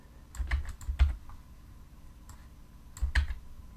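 Computer keyboard keystrokes and clicks as code is copied and pasted in an editor: a few quick taps from about half a second in to just past one second, then a short group a little after three seconds.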